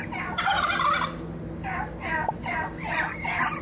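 A flock of domestic turkeys calling: a quick run of short, repeated calls, a few every second.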